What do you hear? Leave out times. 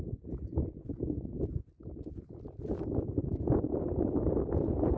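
Footsteps crunching on a sandy, gravelly mountain trail at a walking pace, over wind rumbling on the microphone in swells.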